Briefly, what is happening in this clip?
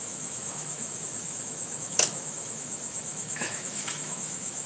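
Crickets trilling steadily: one constant high-pitched chirring.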